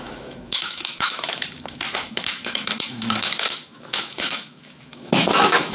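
The plastic and sheet-metal parts of a dead DVD player being pried and snapped apart by hand: a run of sharp cracks, clicks and rattles, with a dense burst of cracking near the end.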